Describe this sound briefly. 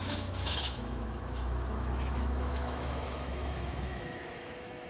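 City street traffic.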